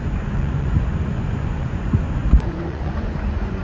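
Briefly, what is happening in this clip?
Outdoor ambience in several cut-together shots.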